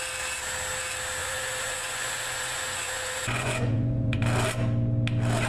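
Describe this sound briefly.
Small handheld rotary grinder running with a steady high whine as it grinds down the peened-over pins on a heater control. After a few short breaks a drill press runs with a low hum, drilling pilot holes into the control's metal base ready for tapping.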